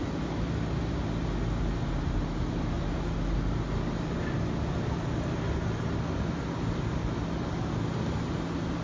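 Steady low hum inside a passenger train standing at a platform, the sound of its onboard equipment running, with a couple of steady low tones under it.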